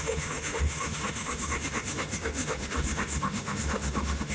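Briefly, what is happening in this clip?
Coloured pencil hatching on paper, faint.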